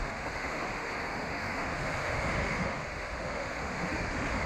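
Small sea waves breaking and washing up on a sandy shore, a steady wash of surf.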